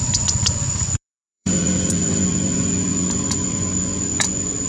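Outdoor ambience: a steady high-pitched insect whine over a low steady hum, with a few sharp clicks. The sound drops out completely for about half a second, a little over a second in.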